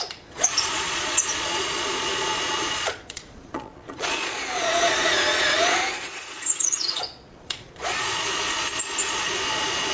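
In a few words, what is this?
electric drill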